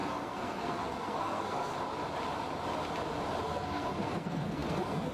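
Interior running noise of a Roslagsbanan X10p electric multiple unit under way: a steady rumble and hum of wheels on rail, with a deeper rumble swelling about four and a half seconds in.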